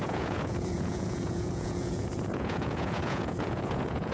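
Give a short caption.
Motorboat engine running steadily at speed, with a low hum. Wind buffets the microphone in surges that now and then drown out the engine.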